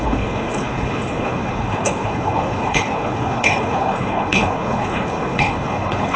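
A metal utensil clicking against a glass mixing bowl as a mixture is stirred, in sharp separate clicks about once a second. Near the end a cat starts to meow.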